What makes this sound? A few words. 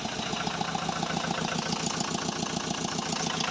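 diesel engine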